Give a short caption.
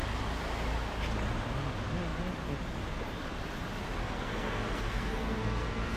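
Steady vehicle noise.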